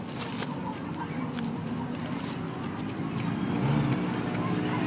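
Scattered faint knocks of a broad chopping knife striking the soil and cassava roots while digging the roots out by hand, with a low hum coming in during the second half.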